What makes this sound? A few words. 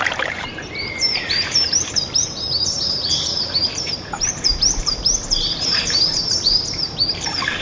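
water splashing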